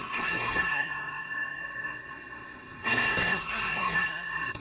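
Red rotary-dial telephone ringing: two rings about three seconds apart, each about a second long with the tone fading away after it. A sharp click comes just before the end.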